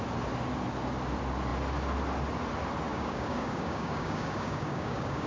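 Steady city road traffic with cars passing one after another, and a deeper low rumble from a passing vehicle about a second in.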